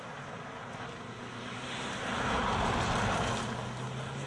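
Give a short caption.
Fiat Bravo driving past fast on a loose gravel road in a rally-style slide.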